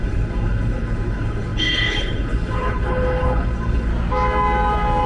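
Car horns honking over a steady rumble of street traffic: a short, higher honk about one and a half seconds in, a second honk lasting about a second soon after, and a long held honk starting about four seconds in.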